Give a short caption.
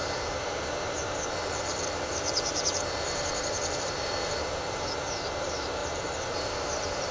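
Electric nail drill (e-file) running at a steady speed with a thin high whine, its bit grinding gel polish off a fingernail, with scratchy grinding coming and going as the bit touches the nail.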